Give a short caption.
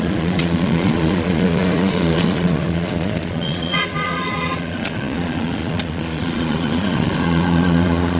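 Motor traffic running steadily.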